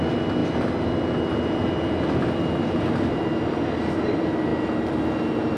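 Steady drone and rumble inside a bus, with faint high whines held steady above it.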